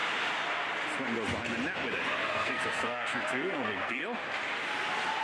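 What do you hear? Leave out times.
Indistinct overlapping voices calling out in an echoing ice arena, with scattered sharp clacks of sticks and puck against the ice and boards.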